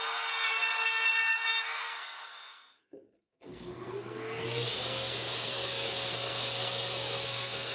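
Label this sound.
router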